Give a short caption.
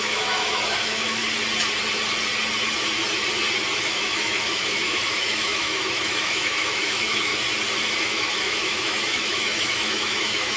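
Countertop blender running steadily on its purée setting, grinding soaked beans and pepper with water into a smooth moi moi batter.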